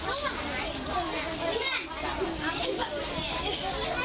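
A group of children talking and calling out at once, their voices overlapping without a break.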